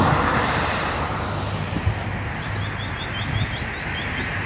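Steady road and wind noise from travelling along a highway, loudest at the start. From about two and a half to four and a half seconds in, a bird gives a quick run of about ten short, high chirps.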